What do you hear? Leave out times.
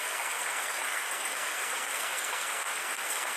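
Steady rain: a dense, even hiss of falling drops with a few single drops ticking out above it, keeping the same level throughout.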